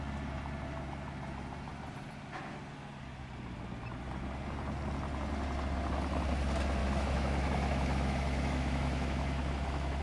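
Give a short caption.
Heavy diesel engine of road-building machinery running steadily, its pitch shifting a little now and then.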